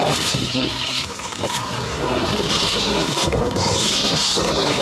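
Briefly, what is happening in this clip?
Several 65cc two-stroke youth motocross bikes racing on a dirt track, their engines revving up and down as they ride past.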